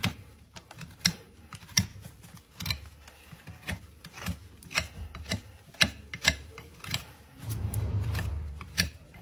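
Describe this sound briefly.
Hoof knife paring the sole and frog of a large horse hoof.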